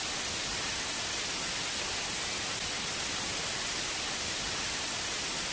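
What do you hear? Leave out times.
Television static hiss.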